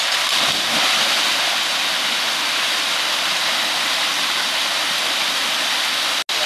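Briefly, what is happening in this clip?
Steady rush of a mountain stream and waterfall pouring into a plunge pool.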